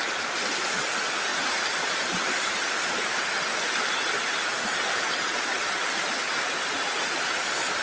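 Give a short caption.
Stream water rushing over rocks, a steady, even sound with no change in level.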